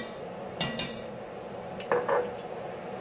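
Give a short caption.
A metal spoon scraping and tapping against the inside of an Alfredo sauce jar and the rim of an enamelled cast-iron pot as thick sauce is spooned out, coming in clusters of quick clinks, over a steady low hum.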